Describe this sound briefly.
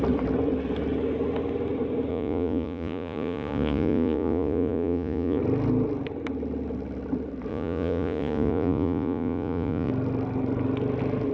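Motorcycle engine running at road speed, its note stepping up and down a few times with the throttle, over the hiss of rain and tyres on the wet road, with sharp ticks of raindrops in the first part.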